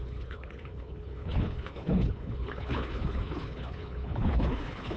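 Water splashing and sloshing against a boat, in irregular surges, over a low steady hum.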